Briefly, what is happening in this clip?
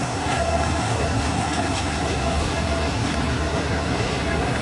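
Diesel-electric locomotive hauling a passenger train past at low speed: a steady engine throb with a whine above it, growing louder as it nears.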